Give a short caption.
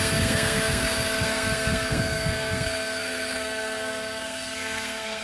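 Electric 700-size radio-controlled scale helicopter in flight, its Egodrift brushless motor and rotors giving a steady whine of several tones.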